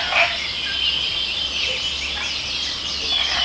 綠屋民宿, Nantou County - Early morning
Crowing sounds, Bird calls, at the Hostel, Frogs chirping
Zoom H2n XY+MS